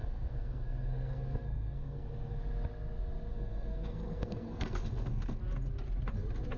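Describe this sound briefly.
Caterpillar 914G wheel loader's diesel engine running as the machine drives, heard from the cab.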